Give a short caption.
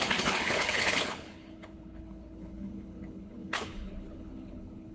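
Intercooler core builder machine humming steadily while aluminium tubes are loaded by hand.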